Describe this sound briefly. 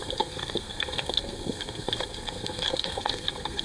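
Underwater reef ambience.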